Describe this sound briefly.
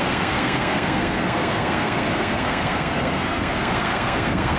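Steady rush of heavy ocean surf and wind, with wind buffeting the microphone.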